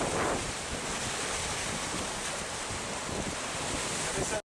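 Sea surf breaking and washing against the rocks below, with wind buffeting the microphone. The rush swells briefly at the start, then runs on evenly until it cuts off suddenly near the end.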